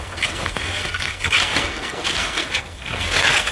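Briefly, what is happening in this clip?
Two snow shovels digging into piled snow: a run of irregular crunching and scraping strokes as the blades cut and scoop.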